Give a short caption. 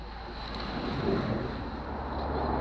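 A team of racing cyclists on time-trial bikes sweeps past at speed, with a car behind them.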